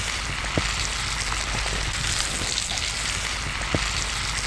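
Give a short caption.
Bacon, onion and potato frying in a cast iron Dutch oven over a campfire: a steady sizzle with small pops and crackles.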